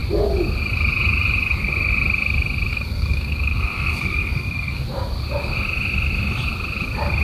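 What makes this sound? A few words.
frog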